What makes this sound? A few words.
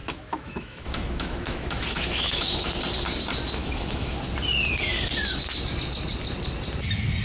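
crickets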